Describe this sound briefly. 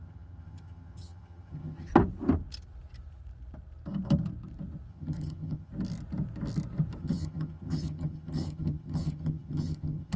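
Ratcheting combination wrench clicking as it turns the nut on top of a rear shock absorber. A few separate clicks come first.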